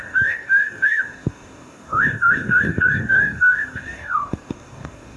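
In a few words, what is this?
whistling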